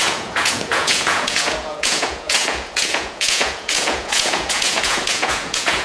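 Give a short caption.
Skipping rope slapping the concrete floor with the boxer's feet landing, a quick, even rhythm of taps and light thuds.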